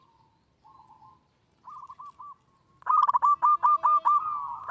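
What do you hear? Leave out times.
Zebra dove (local perkutut) cooing.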